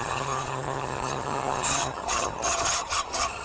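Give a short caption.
Spinning fishing reel being worked.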